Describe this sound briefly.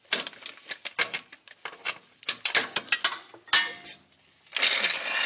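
Impact wrench with a 14 mm socket hammering in short bursts, taking the bolts off a sway bar support bar, among clanks of sockets and metal parts.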